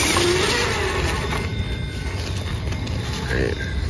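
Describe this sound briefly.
Castle Copperhead10 brushless motor of an RC rock crawler whining up and down in pitch with the throttle as the truck works up wet, muddy rock, with drivetrain and tire scrabbling noise; the tires are losing grip in the mud.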